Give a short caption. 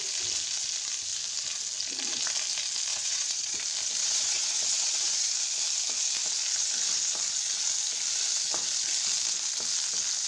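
Oil sizzling steadily in a nonstick kadai as shallots, curry leaves and dried red chillies fry for a tempering, with a few sharp taps of a wooden spatula on the pan.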